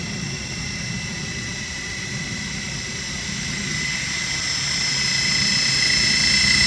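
Homemade coaxial-rotor helicopter drone hovering: a steady high-pitched whine from its motors and rotors, growing louder as it comes close, with the pitch starting to drop near the end.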